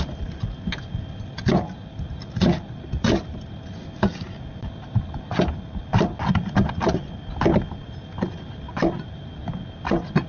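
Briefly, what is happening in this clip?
Kitchen knife cutting vegetables on a plastic cutting board.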